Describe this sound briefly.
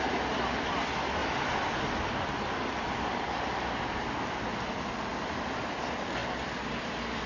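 Steady road traffic noise from vehicles driving past on a main road, with low engine sound underneath.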